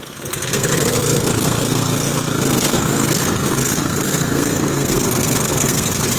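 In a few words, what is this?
small engine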